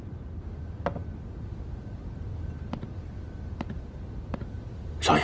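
Light clinks and taps of a drinking glass and bottle being handled on a wooden sideboard, the sharpest about a second in, over a low steady hum. Shortly before the end comes a brief, loud rush of noise.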